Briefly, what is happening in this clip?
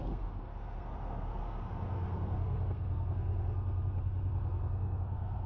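Exhaust of a 2019 Ram 1500's 5.7 L Hemi V8 through a Flowmaster Super 10 muffler with the first resonator removed, heard at the tailpipe. It is a deep rumble rising and falling through the shifts under light acceleration.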